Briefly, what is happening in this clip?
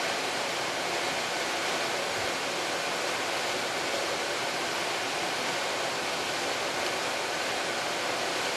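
Steady, even rushing background noise.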